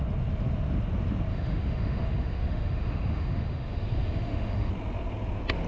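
Steady wind rumble on the microphone of a camera riding along on a moving bicycle, with one sharp click near the end.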